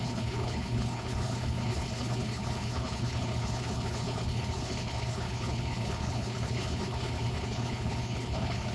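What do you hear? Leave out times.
Tormach AF50 automatic bandsaw running, its blade sawing through a bundle of aluminium bars: a steady machine hum with a thin, steady whine on top.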